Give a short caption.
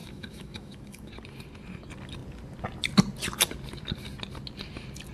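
A person biting into and chewing a block of firm agar-agar jelly, close to the microphone. A few sharp clicks stand out.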